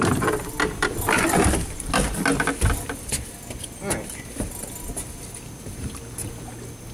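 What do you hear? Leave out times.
Canoe being paddled in and brought alongside a wooden dock.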